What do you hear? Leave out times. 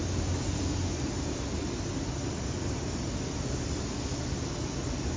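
Gravity-feed spray gun hissing steadily on compressed air as it sprays a coat onto the truck body.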